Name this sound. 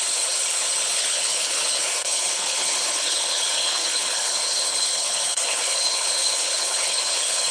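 bandsaw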